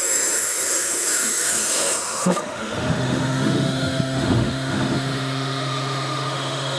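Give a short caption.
Harbor Freight mini chop saw's small electric motor running with a steady whine.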